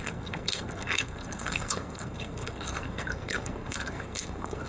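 Close-miked chewing of peeled shrimp: soft wet mouth sounds with a scatter of sharp, crackly clicks, the sharpest about a second in and again near the end.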